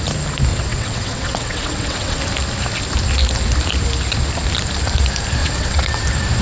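A cat chewing raw fish: irregular short clicks of its bites, with a faint steady high whine behind.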